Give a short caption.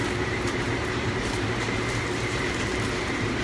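Steady background hum with a faint high whine, and a few light rustles of packaging being handled.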